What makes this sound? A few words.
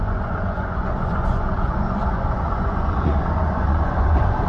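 diesel train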